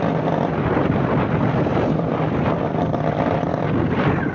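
Motorcycle engine running steadily while riding at road speed, heard from the bike itself, with wind noise on the microphone.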